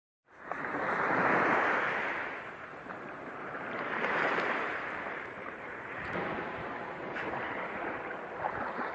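Sea surf washing up a beach, the sound fading in just under half a second in and then rising and falling with each wave, roughly every two to three seconds.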